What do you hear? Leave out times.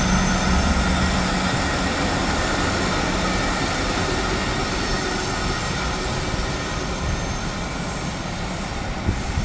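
A train passing and moving away.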